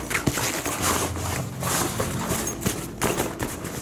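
Ripstop nylon fabric and padded shoulder straps of a duffel bag rustling and scraping in irregular handling noises as hands stuff the straps back into their zip-away pocket.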